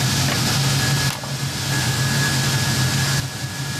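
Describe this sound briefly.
Steady mechanical hum from a fan or ventilation unit, with a thin high whine over it, dipping briefly as it cuts between takes.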